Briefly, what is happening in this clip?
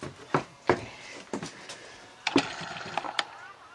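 Scraping and rustling.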